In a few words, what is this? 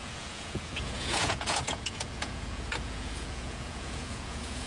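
plastic trim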